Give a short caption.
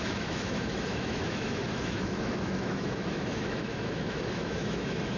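A BNSF freight train's tank cars and covered hopper cars rolling past at speed: a steady rumble.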